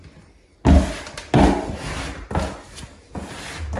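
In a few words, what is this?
wallpaper smoothing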